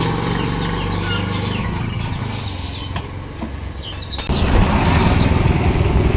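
A motorcycle engine idling steadily, with a few bird chirps over it. About four seconds in, this cuts abruptly to a louder, even rushing noise.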